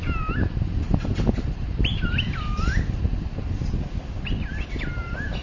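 High, thin whistled calls from a small animal, heard three times, each swooping down in pitch and back up, over a steady low rumble.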